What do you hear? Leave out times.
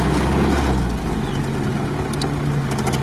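GAZ-69 engine running at low speed through a muddy puddle, heard from the open cab with the windshield removed.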